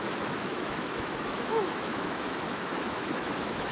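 Steady rush of a shallow, rocky stream running in white-water rapids over stones. A short pitched chirp-like sound stands out a bit under two seconds in.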